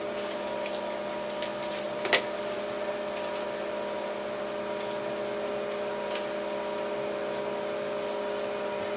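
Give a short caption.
A steady electrical hum made of several held tones.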